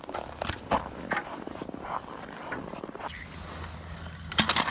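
Boots crunching and scraping on snow-covered ice, then handling at an ice hole. Irregular crunches and clicks over a low steady hum, with a louder burst of crackling near the end.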